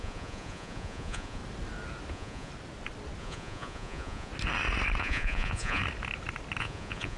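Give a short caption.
Canoe paddle strokes in lake water: quiet swishing and dripping.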